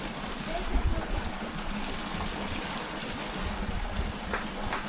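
Spring water gushing steadily from the spouts of a five-spout spring (panchdhara).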